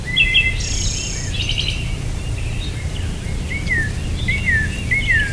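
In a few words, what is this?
songbird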